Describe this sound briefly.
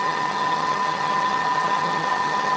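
Thermomix TM6 running its pre-clean cycle, its blade spinning water and dishwashing liquid around the bowl to loosen yeast-dough residue: a loud, steady whirr with a high, steady whine over it.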